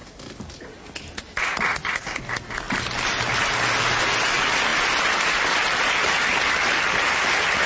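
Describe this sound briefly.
Audience applauding.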